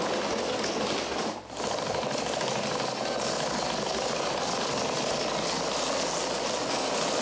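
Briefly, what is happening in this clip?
Steady, loud running noise of a train in a railway station.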